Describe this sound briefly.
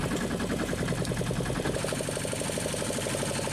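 Small fishing boat's engine idling with a fast, even knocking pulse.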